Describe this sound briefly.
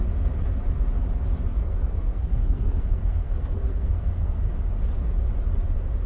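Cabin noise inside a Boeing 737 jet airliner: a steady, deep rumble.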